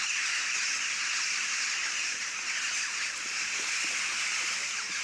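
Steady high-pitched hiss of an insect chorus in woodland, with a few faint footsteps on dry leaf litter.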